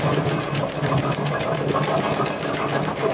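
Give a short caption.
Tractor-PTO-driven branch logger chopping a branch as it is fed in.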